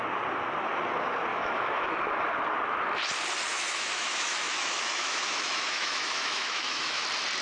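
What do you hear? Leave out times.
Märklin HO model trains running on metal track, among them a Krokodil pulling a string of goods wagons: a steady rushing clatter of wheels and motors.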